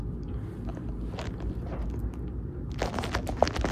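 A cat making crunchy, crackling noises at a corrugated cardboard catnip scratcher and the loose catnip around it. After a few faint ticks, a quick run of them starts about three seconds in.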